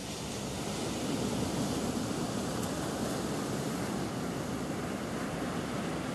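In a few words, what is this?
noise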